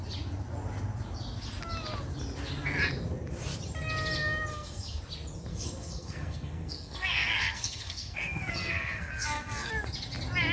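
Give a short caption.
Cats meowing several times.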